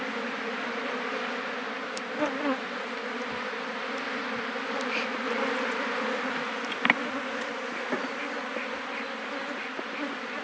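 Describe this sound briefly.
Steady buzzing hum of a colony of African honey bees swarming over their opened hive.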